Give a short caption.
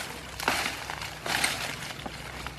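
Dry twigs and stems snapping as they are broken and pulled by hand in brush, with dry leaf litter crackling.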